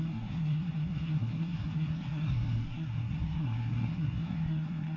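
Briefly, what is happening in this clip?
Kawasaki ER-6n's 649 cc parallel-twin engine running under way, as heard from the motorcycle.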